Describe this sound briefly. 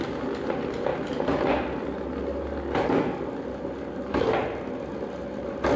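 A road bike drivetrain turned by hand on a workstand: a Shimano Dura-Ace chain running over the chainring and rear cassette with a steady whir.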